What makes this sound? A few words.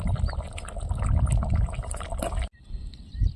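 cookware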